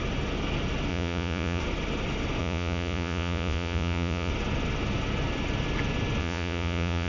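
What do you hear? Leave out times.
Helicopter cabin noise in flight.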